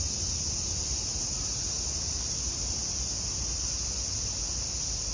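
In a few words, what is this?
insects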